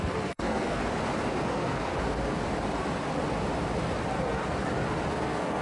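Steady rushing background noise with no distinct tones or rhythm, cutting out for an instant about half a second in.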